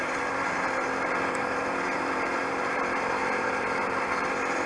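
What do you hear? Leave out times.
250 cc Tao quad (ATV) engine running steadily under way on a dirt track, its pitch easing down and back up slightly with the throttle.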